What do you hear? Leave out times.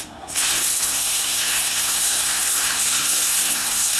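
Aerosol contact cleaner sprayed through a thin straw nozzle into an oscilloscope's sticking push-button switches. A brief puff comes first.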